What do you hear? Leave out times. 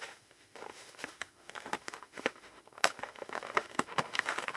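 A plastic blister pack on a cardboard backing being handled and turned over, crinkling and clicking irregularly.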